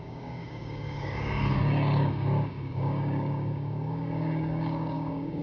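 A car engine drives past close by, loudest about two seconds in with a burst of tyre and dirt noise, then keeps running as it moves off, its pitch rising again near the end as it accelerates.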